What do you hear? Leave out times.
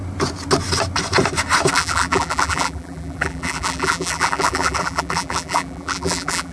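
Paintbrush scrubbing oil paint, in bursts of quick short strokes separated by brief pauses.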